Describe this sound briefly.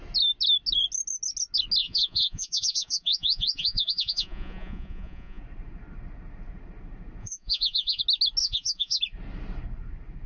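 Caged leaf warbler singing: three bursts of rapid, high trilled notes.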